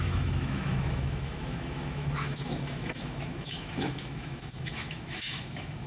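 English bulldog making low, drawn-out grumbling whines while begging, then a run of sharp clicks and scrapes from about two and a half seconds in as it climbs up with its front paws onto a seated person's lap.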